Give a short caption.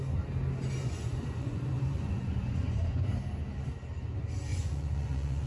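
Amtrak California bilevel passenger cars rolling past, their wheels rumbling on the rails.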